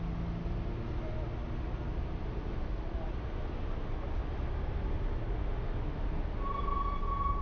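Bus engine and road noise inside the driver's cab as the bus runs downhill through bends, a steady low drone. About six and a half seconds in, a long, steady high-pitched tone starts and holds.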